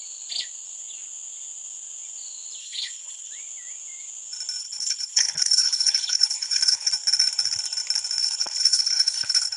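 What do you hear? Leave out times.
Steady high-pitched drone of insects, cicadas or crickets, with a few faint clicks and short chirps.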